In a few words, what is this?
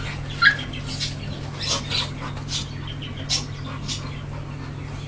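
dog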